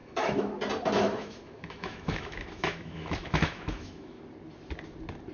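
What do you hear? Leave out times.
A ranch seasoning packet shaken out over a plastic mixing bowl in two spells of quick rhythmic rustling, with a few scattered clicks and knocks of kitchen items handled on the counter.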